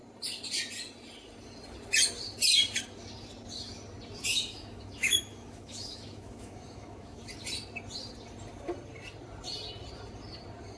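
Lovebirds giving short, sharp chirps and squawks at irregular intervals, with a couple of louder calls about two seconds in, over a faint steady hum.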